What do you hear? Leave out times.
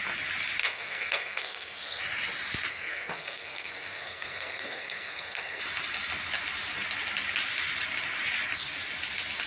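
Fish roe and chopped onion sizzling in oil in a metal frying pan, a steady hiss with scattered sharp pops.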